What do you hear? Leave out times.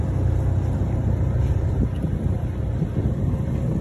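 Motorcycle engine running steadily at cruising speed, heard from the moving bike, with wind rushing over the microphone.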